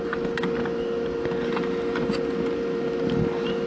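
A few faint, scattered clicks of a hand screwdriver working the small screws of a tachometer circuit board, over a steady hum.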